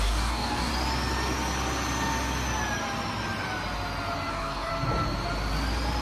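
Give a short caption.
A TIDER 6-ton wheel loader's diesel engine running under load.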